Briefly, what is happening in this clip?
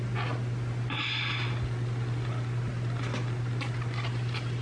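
A person breathing sharply through the nose while gulping soda from a bottle.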